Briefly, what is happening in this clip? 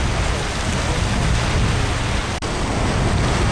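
Castle Geyser erupting: a steady rushing noise of water and steam jetting from its cone, with a strong low rumble under it.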